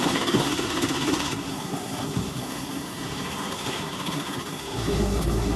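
Auto-rickshaw engine running steadily. It thins for a few seconds, then a heavier low rumble comes in about four and a half seconds in.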